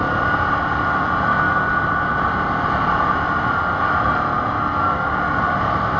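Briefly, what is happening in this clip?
Quad bike (ATV) engine running steadily under way: a constant drone with a steady whine over a rough low rumble from riding on a gravel track.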